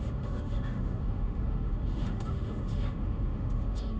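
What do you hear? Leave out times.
Steady road and engine rumble inside a car cabin at freeway speed, with a person's voice talking intermittently over it.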